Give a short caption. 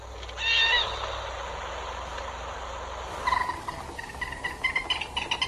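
Otters calling.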